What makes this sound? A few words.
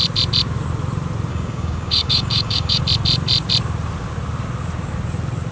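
insect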